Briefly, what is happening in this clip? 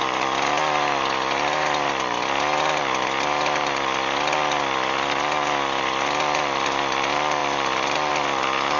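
Losi MTXL's two-stroke gas engine idling during its break-in heat cycles.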